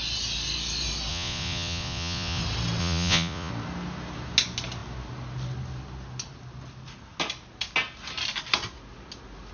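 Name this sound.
glass cutter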